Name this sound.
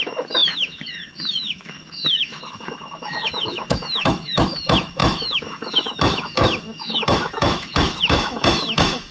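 rooster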